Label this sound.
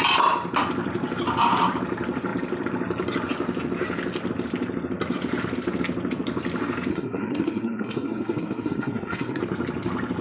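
pot and spatula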